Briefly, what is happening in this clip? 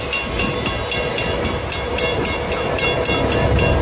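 An MBTA GP40MC diesel locomotive rolls slowly over a grade crossing.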